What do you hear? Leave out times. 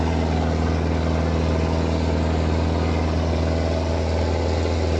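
Sonalika DI 750 III tractor's diesel engine running steadily under heavy load as it drags a disc harrow through ploughed soil, a constant low drone with no change in pace.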